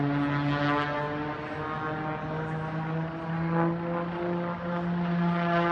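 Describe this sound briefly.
Red Bull Air Race plane's Lycoming six-cylinder engine and propeller droning as it flies the course.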